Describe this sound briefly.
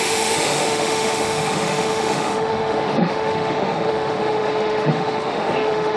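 Boat-hauling truck's engine running steadily.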